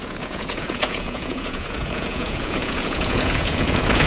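Mountain bike rolling fast down a loose dirt trail: wind rushing over the action camera's microphone and tyres running over dirt and stones, getting steadily louder as speed builds, with a few sharp clicks from stones or the bike rattling.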